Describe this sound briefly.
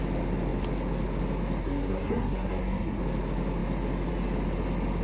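Isuzu Elf truck's engine running steadily while it powers the hydraulic crane boom of the drill rig.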